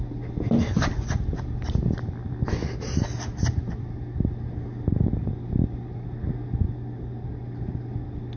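Two house cats scuffling on carpet: irregular thumps and rustling scuffles, the loudest about half a second in, over a steady low hum.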